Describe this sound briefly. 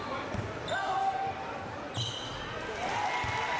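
Basketball being dribbled on a hardwood gym floor, a run of repeated low thuds, with voices calling out in a large echoing gym.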